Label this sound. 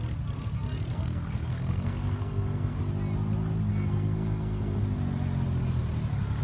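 ATV engine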